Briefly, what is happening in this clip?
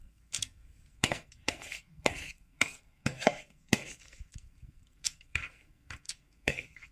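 A kitchen utensil scraping and knocking against a bowl and baking tray as a wet grated-zucchini and egg mixture is scooped out and spread over parchment paper.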